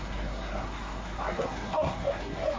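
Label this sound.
crowd voices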